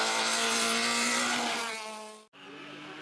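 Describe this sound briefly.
Rally car engines at full throttle on a gravel stage, heard in short cut-together clips, the engine note rising and falling through gear changes.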